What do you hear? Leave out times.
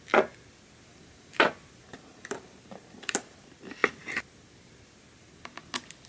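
Thin clear plastic chocolate mold crackling and popping as it is pressed and flexed to release the moulded chocolate pieces: about a dozen sharp clicks at uneven intervals.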